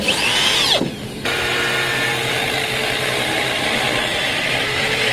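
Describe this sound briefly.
Cordless drills driving screws into structural insulated panels, their motors whirring up and down in short bursts.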